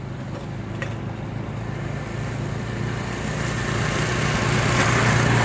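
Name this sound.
motorcycle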